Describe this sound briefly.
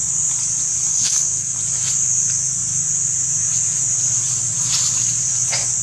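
Steady high-pitched drone of forest insects, cicadas or crickets, unchanging throughout.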